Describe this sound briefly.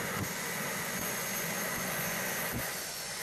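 JetsMunt M70XBL model jet turbine running, heard close up from a camera mounted on the model's fuselage: a steady loud rush with a high whine.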